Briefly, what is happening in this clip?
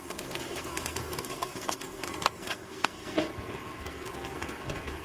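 Mushrooms and onions frying in oil in a nonstick pan, a steady crackling sizzle with a few sharp pops.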